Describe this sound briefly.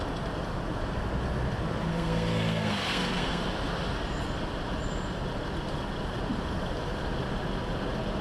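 Steady city traffic and road noise picked up by a dash cam inside a car.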